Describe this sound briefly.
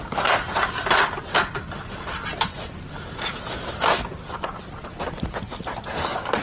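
Golden retriever puppy panting as it noses and paws at a plastic treat-puzzle toy. Its sliding plastic pieces clack and knock in irregular taps.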